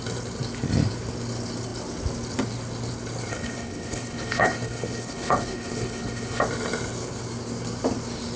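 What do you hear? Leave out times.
Chicken sizzling faintly in a pan, over a low steady hum.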